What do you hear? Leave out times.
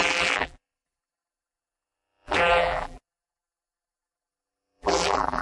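Three fart sounds with a wavering pitch.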